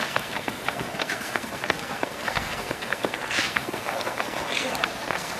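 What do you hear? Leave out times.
Many runners' shoes slapping on asphalt as a pack of half-marathon runners streams past, an uneven, continuous patter of footsteps, with scattered voices.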